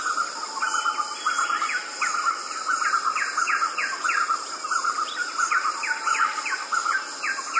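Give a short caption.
Tropical forest ambience.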